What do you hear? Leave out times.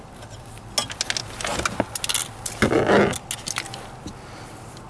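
Clicks, light knocks and metallic rattles of a driver handle and socket extension against metal brackets and plastic dashboard trim as bolts are worked behind the glovebox opening.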